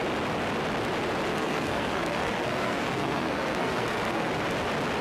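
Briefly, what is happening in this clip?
Loud, steady in-flight noise aboard a powered hang-glider trike: the engine and pusher propeller running at cruise, mixed with wind rushing over the microphone, with no change in pitch.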